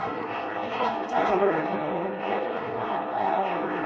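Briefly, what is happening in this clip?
Church tower bells being change-rung: the bells strike one after another in rows that mostly run down in pitch from the highest bell to the lowest.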